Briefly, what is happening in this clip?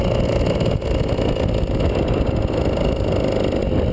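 1952 Hoffmann MR175's 175cc two-stroke engine running as the motorcycle rides along, its note sagging slightly.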